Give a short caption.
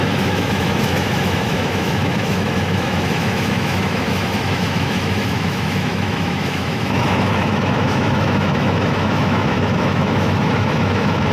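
Yanmar rice combine harvester's diesel engine running steadily under load while it harvests. It grows slowly fainter.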